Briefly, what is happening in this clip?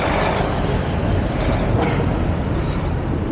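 City street traffic and the car's own road noise picked up by a camera mounted on the car's roof while driving: a steady low rumble.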